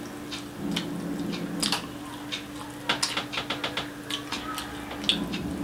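Close-miked sounds of eating rice and curry by hand: fingers mixing fried rice and gravy on a ceramic plate, giving quick wet clicks and squelches that come thickest about halfway through, over a steady low hum.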